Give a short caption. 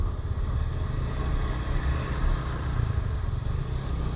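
Motorcycle riding in traffic, heard from the rider's helmet camera: a steady engine drone under a deep, uneven rumble of wind on the microphone.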